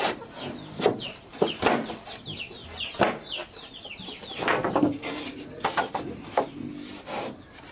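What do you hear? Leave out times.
Chickens clucking and calling: many short calls falling in pitch, in quick irregular succession, over a faint steady high tone.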